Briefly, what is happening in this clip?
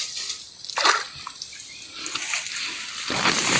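Light sloshing and splashing in shallow ditch water.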